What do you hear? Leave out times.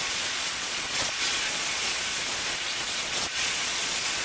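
Laser engraving machine at work on an acrylic block: a steady hiss with faint, scattered ticks.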